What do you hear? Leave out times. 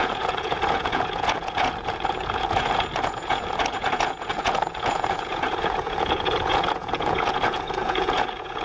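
Bullitt cargo bike rattling as it rides over a bumpy dirt and leaf-strewn trail, with many short knocks from the frame and cargo box over a steady hum.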